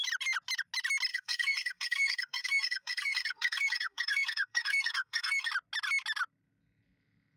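Grey francolin (teetar) calling close up: a loud run of shrill, harsh, rapidly repeated notes, about four a second, that goes on for some six seconds and then stops abruptly.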